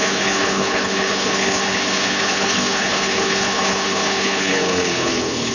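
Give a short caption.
Single-cylinder 212cc Predator engine of a 6.5 HP wood chipper-shredder running steadily at speed.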